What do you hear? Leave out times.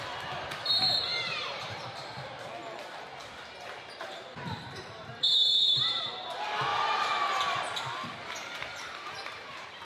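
Live basketball game sound in a gym.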